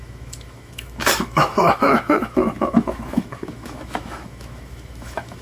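A man laughing without words in a quick run of short bursts from about a second in, fading out after about three and a half seconds.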